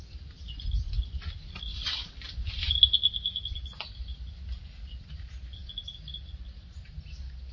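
A small bird trilling: short runs of rapid high notes, repeated a few times, loudest about three seconds in. Faint scattered rustles and clicks come between them.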